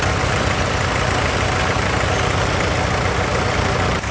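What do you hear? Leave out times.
Vintage tractor engines running steadily while pulling ploughs.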